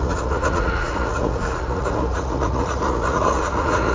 Sound effects > Objects / House appliances
OBJWrite-Blue Snowball Microphone Rolling Ball Pen, Writing Nicholas Judy TDC
A rolling ball pen writing.